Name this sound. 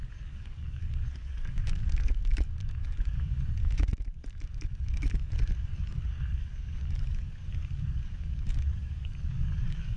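wind noise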